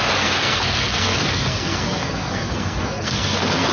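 Small waves washing onto a sandy shore, the wash swelling about half a second in and again near the end.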